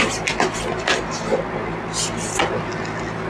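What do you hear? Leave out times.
Tarot cards being handled.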